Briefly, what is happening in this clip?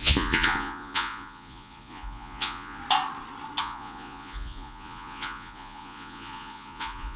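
Beyblade Burst tops Doomscizor and Wyvern spinning and clashing in a plastic sled used as a stadium. A dozen or so sharp clacks come at irregular intervals.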